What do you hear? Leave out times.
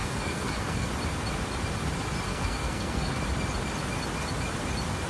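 Yongwon YVS-2470 vibrating screen and its screening plant's conveyors running under load, a steady mechanical noise with a faint high whine and light ticking over it.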